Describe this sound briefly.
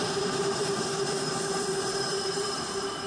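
Busan Metro Line 3 trains running through an elevated station: a steady rumble of steel wheels on rail with whining tones.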